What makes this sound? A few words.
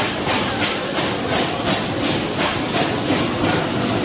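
spray gun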